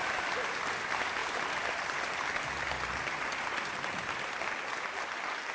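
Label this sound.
applause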